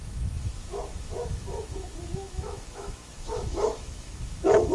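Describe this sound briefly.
Dogs barking, a pit bull/mastiff mix and a pit bull/Chesapeake mix.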